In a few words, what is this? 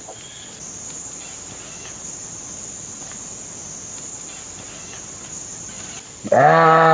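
deer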